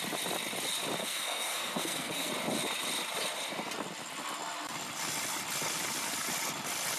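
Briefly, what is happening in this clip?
Wood lathe running while a boring bit in a tailstock drill chuck cuts into the neck of a spinning segmented wooden vase, throwing chips.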